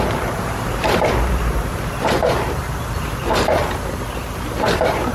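A pit bike's rear suspension is pushed down by hand over and over, making a short noise with each stroke, about one stroke every 1.2 seconds. The freshly rebuilt rear shock, charged to only 4 bar, now damps somewhat.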